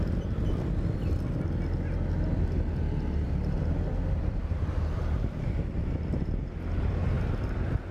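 Motor scooter riding along a road, with steady wind rushing over the microphone, heavy in the low end, and the engine and road noise underneath.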